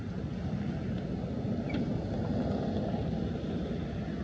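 Wind buffeting the microphone: a steady low rumble with no clear pitch.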